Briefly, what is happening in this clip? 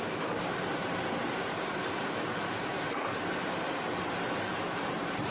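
Steady, even machine-like workshop noise, with a few light taps and clicks from handling a wound electric motor stator and its stiff insulation paper.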